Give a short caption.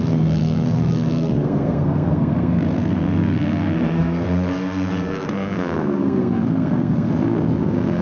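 Dirt-track racing motorcycles running hard around the oval, their engine notes overlapping and rising and falling as the bikes go through the turns.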